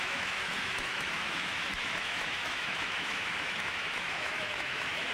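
Crowd applauding: a dense, steady clapping.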